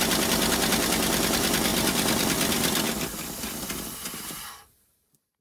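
Chrysler 413 big-block V8 of a 1972 Superior motorhome running with its air cleaner off, loud, with a rapid, even firing rhythm. It drops in level about three seconds in and stops shortly before five seconds in.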